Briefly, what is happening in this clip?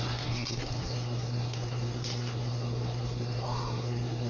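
Pool water trickling and lapping in small splashes as a baby is dipped in and out of it, over a steady low hum.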